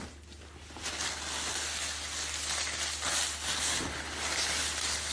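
Paper banknotes rustling and crackling as hands stir through a big heaped pile of cash, louder from about half a second in, over a steady low hum.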